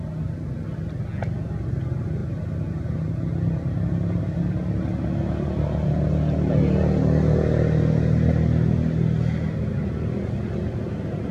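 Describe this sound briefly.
Steady low drone of a motor vehicle engine running.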